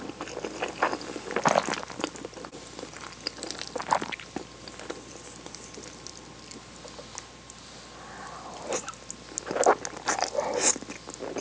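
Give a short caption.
Close-miked chewing of tomato cream spaghetti: wet mouth sounds and small clicks coming at irregular intervals, with a few louder ones.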